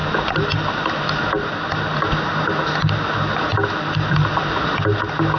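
Rain falling, with irregular sharp drips and taps close by, several a second, over a steady low hum.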